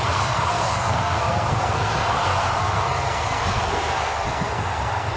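Loud, steady jet engine noise from taxiing airliners: a Boeing 737 rolling past close by and a four-engine Boeing 747-400 freighter holding at the runway end. The noise eases off slightly toward the end.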